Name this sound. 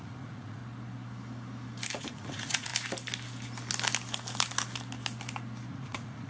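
snack wrapper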